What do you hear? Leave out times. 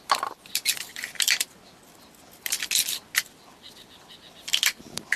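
Clear plastic packaging bag crinkling and tearing as the toy dump truck is unwrapped, coming in irregular bursts of rustling with quiet gaps between.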